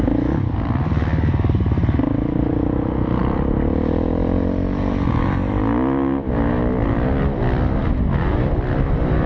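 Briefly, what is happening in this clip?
Dirt bike engine, ridden hard around a motocross track, loud and close. The pitch repeatedly climbs as the rider accelerates and drops as he backs off or shifts.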